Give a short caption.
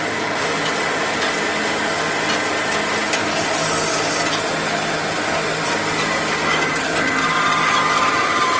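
Steel tractor wheel rim and disc being set on a heavy press's die: scattered metal clanks and knocks.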